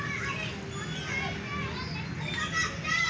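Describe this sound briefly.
Distant children playing and calling out on playground swings.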